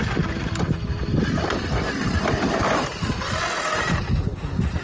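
RC4WD Trail Finder 2 scale rock crawler working its way over rock: the small electric motor and geared drivetrain whirring under a low rumble, with a few sharp clicks and knocks as the tyres and chassis come down on the stone.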